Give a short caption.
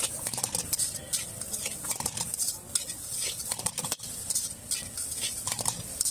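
Metal spatula and ladle scraping and clanking against a large metal wok as egg rice is stir-fried, in quick, irregular strokes over a steady frying sizzle.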